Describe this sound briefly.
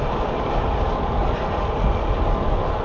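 Steady rush of wind on the microphone and rumble of tyres on the road from a road bike being ridden, with most of the noise at the low end.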